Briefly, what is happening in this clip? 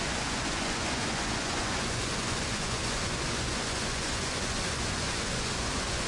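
Nunobiki Falls waterfall: a steady rush of water plunging over rock, filling all pitches evenly.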